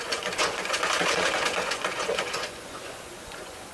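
Domestic sewing machine stitching a seam in cotton fabric: a quick, even run of stitches lasting about two and a half seconds, then it stops.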